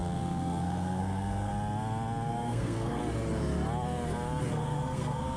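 Small two-stroke engine of a cheap mini dirt bike running under way. Its pitch climbs slowly at first, then rises and falls several times from about halfway through as the throttle is opened and eased.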